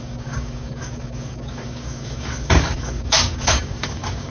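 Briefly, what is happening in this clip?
Chalk writing on a blackboard: a knock.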